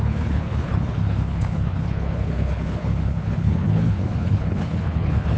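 Car engines running with a deep, steady rumble as cars drive past.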